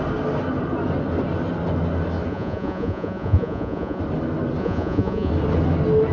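A 1950 Hakone Tozan Railway Moha 1 electric railcar running, heard from inside the cab. Its wheels rumble on the rails under the hum of its nose-suspended traction motors and gearing. The steady tones grow stronger in the last couple of seconds.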